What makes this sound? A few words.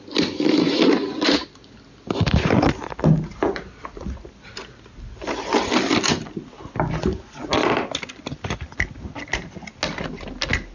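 handling noise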